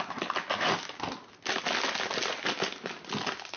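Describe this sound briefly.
A cardboard blind box being opened by hand and the foil blind bag inside crinkling and crackling as it is handled.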